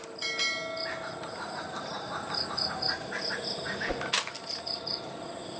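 Insects chirping in a steady pulsing rhythm, with frogs calling. About four seconds in, a single sharp pop as the toy air ball blaster fires. Near the end the sound drops out for a moment.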